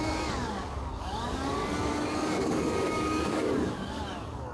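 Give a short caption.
Small electric motors of an RC model whining, the pitch rising and falling as the speed changes, over a hiss.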